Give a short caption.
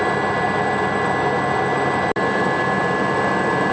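Aérospatiale Alouette II SA318C helicopter in flight, heard from inside its cabin: the Turbomeca Astazou turboshaft's steady high whine over the constant rush of rotor and airflow noise.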